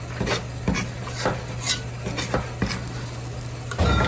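Metal ice cream scoop scraping and clicking against the inside of a stainless steel stockpot while scooping thick no-bake cookie mixture, a scrape or click about every half second. About four seconds in comes a louder clunk from the pot, with a short metallic ring.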